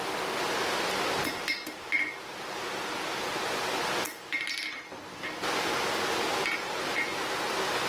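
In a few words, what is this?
anvil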